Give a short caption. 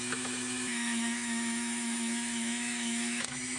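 Power grinder with a thin zip cut-off disc cutting window bolts flush.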